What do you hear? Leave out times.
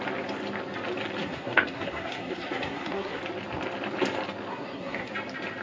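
Pot of coconut-milk sambal simmering with a steady bubbling while a wooden spatula stirs it, scraping and knocking against the side of the metal pot, with a couple of louder knocks.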